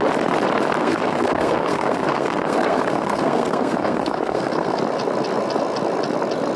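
Wind and tyre noise from a Schwinn Traveler bicycle coasting fast downhill, easing off slightly as it goes. From about four and a half seconds in, a regular ticking from the rolling bike comes through, about three a second.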